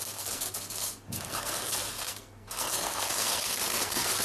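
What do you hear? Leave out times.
Aluminium foil crinkling and tearing as it is slit with a knife and peeled back off a roasting tray, along with the baking paper beneath it. The crackling comes in bursts with short pauses.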